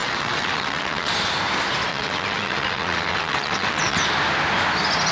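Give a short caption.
Outdoor street ambience.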